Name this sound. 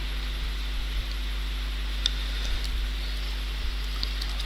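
keyboard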